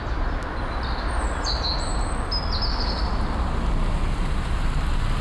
Soundscape of a more quiet part of town. A distant siren, birds (blackbird, robin, sparrow, chaffinch, pigeon, gull), barking dogs, a few slow cars, pedestrians, children, bicycles, chimes of a church bell. Binaural recording, Sony PCM-A10, Soundman OKM II classic microphone with ear muff for wind protection.
14 May 2021, ~17:00